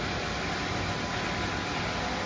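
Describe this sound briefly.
Steady machinery noise from a running PVC pipe extrusion line: motors, drives and pumps running together, with several held tones over a constant hiss.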